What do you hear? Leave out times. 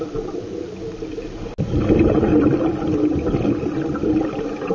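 Scuba diver breathing through a regulator, heard underwater.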